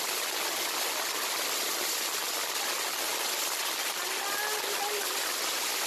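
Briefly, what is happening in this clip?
Heavy rain falling steadily, a dense even hiss.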